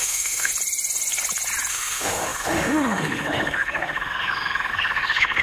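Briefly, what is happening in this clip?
Night insect chorus, a steady shrill ringing, with scattered sharp clicks.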